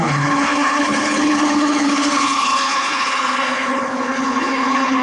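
Radio-controlled racing boats running at speed: a steady, high-pitched motor whine that holds its pitch.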